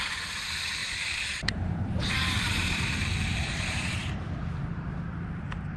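A cheap baitcasting reel running with a rough, gritty whir in spells of one to two seconds, with sharp clicks between them. The owner calls it terrible and says it needs oil.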